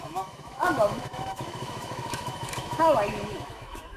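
Small motorcycle engine running slowly as the bike pulls up, its low, even putter fading near the end. A voice calls out briefly twice, about a second in and again, louder, about three seconds in.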